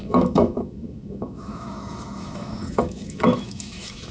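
Dishes and utensils knocking and clattering in a kitchen sink: a few light knocks at first, a short steady hiss in the middle, then one sharp clack.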